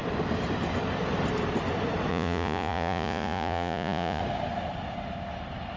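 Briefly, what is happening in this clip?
Indian Railways ICF diesel-electric multiple unit (DEMU) approaching and passing: its diesel power car's engine running and wheels rolling on the rails.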